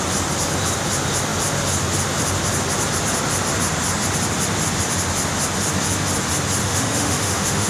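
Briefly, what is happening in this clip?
Steady high-pitched buzzing of insects.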